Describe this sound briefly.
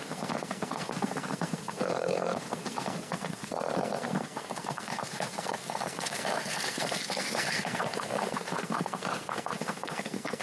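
Hoofbeats of several Icelandic horses galloping and cantering on grass and dirt, an irregular patter of many strikes.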